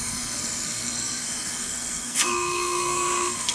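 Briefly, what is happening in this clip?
Samsung 8-pyeong wall-mount air conditioner outdoor unit running: compressor and fan motor humming.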